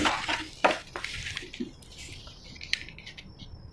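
A few faint, light ticks and a soft rustle over a quiet room, from a paper blouse pattern being handled and laid on cloth.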